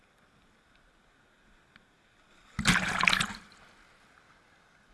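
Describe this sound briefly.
Ocean surf splashing and washing over a camera held at the waterline. There are three loud rushes of water.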